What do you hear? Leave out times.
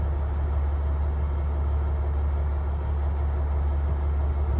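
Boat engine running steadily: a constant low hum with an even rushing noise above it.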